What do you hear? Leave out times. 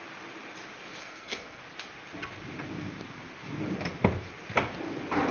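Built-in wardrobe cabinet being handled.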